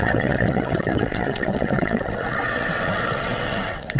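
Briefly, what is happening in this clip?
Scuba diver breathing through a regulator, heard through an underwater camera housing.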